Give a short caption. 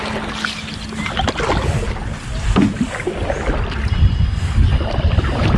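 Solo paddling of an Old Town Penobscot 164 canoe: paddle strokes splashing and dripping in the water.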